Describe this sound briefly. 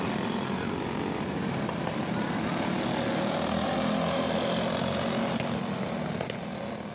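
A pack of kids' racing karts with small single-cylinder engines buzzing as they race past, several engine notes rising and falling over one another.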